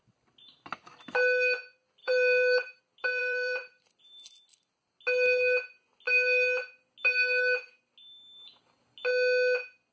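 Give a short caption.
Clicks and handling noise as a Simplex manual pull station is worked.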